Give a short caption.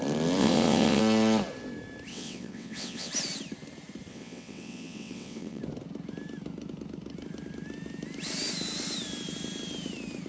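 E-flite F-16 electric ducted-fan RC jet taxiing, its fan whining up and down in short throttle blips.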